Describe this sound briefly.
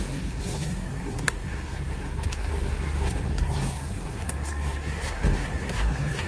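Steady low hum of a Daewoo Nexia heard from inside the cabin, with a few light clicks from handling at the steering wheel.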